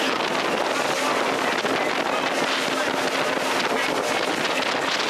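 Motorboat under way on open water: a steady rush of wind buffeting the microphone and water noise, with the boat's engine running underneath.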